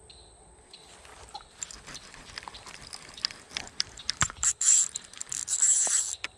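Fishing reel being cranked in, a run of small mechanical clicks and scrapes mixed with rustling handling noise as a hooked bass is brought to the bank, growing louder and busier over the last few seconds with several sharp knocks.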